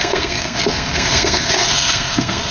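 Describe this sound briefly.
Rustling and crinkling of packaging as a boxed light is handled and turned over, with a few light knocks.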